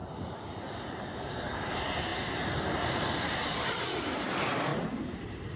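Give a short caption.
BAE Hawk T1 jet with its Adour turbofan on a low landing approach, gear down, passing overhead.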